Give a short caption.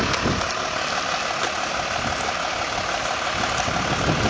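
Iveco rigid flatbed truck's diesel engine running at low speed while it manoeuvres.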